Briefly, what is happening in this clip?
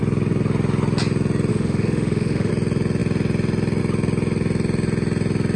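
Small engine-driven water pump running steadily at one constant speed, a low, even motor drone with a fast regular pulse.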